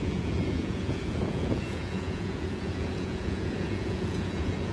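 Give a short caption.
A loaded BNSF coal train rolling past: a steady rumble of the cars, with the wheels clacking over rail joints.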